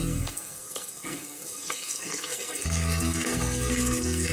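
Chopped shallots sizzling as they fry in coconut oil in a pan, with a few light clicks while moringa leaves are tipped in on top.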